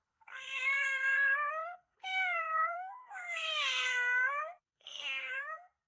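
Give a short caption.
Domestic cat meowing over and over.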